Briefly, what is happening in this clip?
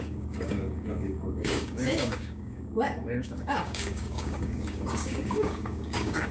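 Scattered sharp knocks and clicks from movement and handling in a small tiled room.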